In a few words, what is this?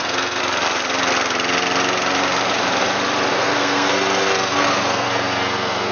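lawn mower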